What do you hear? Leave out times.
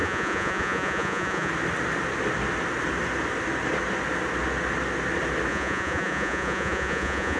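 Interior running sound of a Nagoya Municipal Subway 3000 series chopper-control electric train at speed: steady wheel-and-rail noise with a held high whine from its chopper-controlled traction equipment, and occasional clicks as the wheels pass over rail joints.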